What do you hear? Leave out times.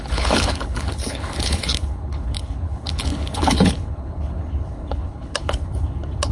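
FTX Ravine radio-controlled rock crawler clambering over rocks and wooden planks: scattered knocks and clatters from its tyres and chassis.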